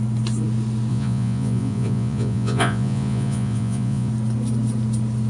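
Steady low electrical hum of room tone with a few light, sparse clicks, the sharpest about two and a half seconds in.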